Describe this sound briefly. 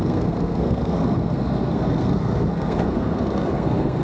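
Honda scooter riding along a busy city street, its small engine running steadily under a constant rush of road noise and the surrounding motorbike and car traffic.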